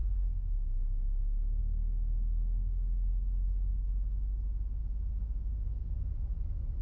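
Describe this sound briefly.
Peugeot 406 car driving on the road.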